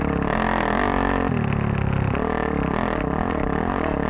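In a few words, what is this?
dirt bike engine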